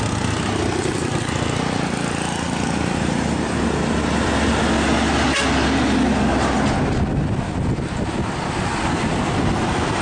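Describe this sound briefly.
Heavy diesel tractor-trailers passing close by, a steady engine drone with tyre and road noise.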